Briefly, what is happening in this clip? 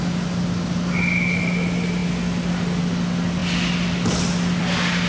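Ice hockey rink ambience: a steady low hum over a noisy wash.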